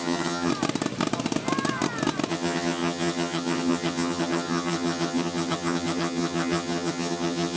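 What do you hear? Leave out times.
Autocross car engine running loudly and steadily, with a fast, even pulse.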